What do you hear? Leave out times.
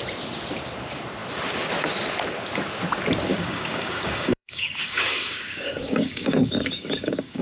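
Paddling a plastic kayak: paddle blades dipping and splashing, with repeated sharp knocks and clatters of the paddle and gear against the hull.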